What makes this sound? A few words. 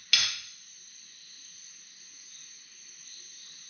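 insects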